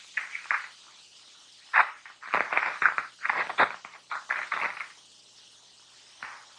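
Paper rustling in a run of short, irregular bursts, mostly in the first half with one more later: pages from a small notebook being handled, torn and crumpled as tinder for a fire.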